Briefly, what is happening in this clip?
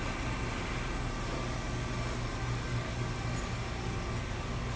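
Steady electric-motor hum from a powered-up RAS CNC folding machine.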